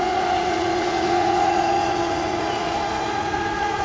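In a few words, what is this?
RC boat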